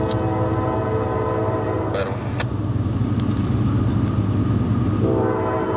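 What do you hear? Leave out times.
Locomotive air horn sounding the grade-crossing signal as the train approaches: two long blasts, a short one and a final long one.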